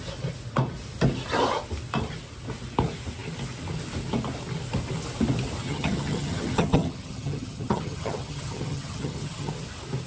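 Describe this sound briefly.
Ground pork frying in a wok, sizzling, while a metal ladle scrapes and clanks against the wok again and again as the meat is broken up and stirred. A steady low hum runs underneath.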